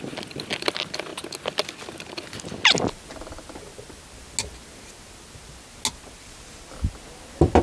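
Hands working a car wiring loom: wires and plastic connectors rustling and clicking faintly, a cable tie zipped tight about two and a half seconds in, then two sharp clicks about a second and a half apart and a few soft knocks near the end.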